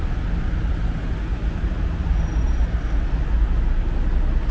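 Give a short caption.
Road traffic on a city street: a continuous rumble of car engines and tyres that swells and fades as vehicles pass.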